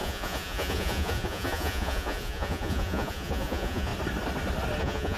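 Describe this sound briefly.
Passenger train running at speed, heard from on board: a steady heavy rumble of the coaches with wheels clattering and clacking over the rail joints.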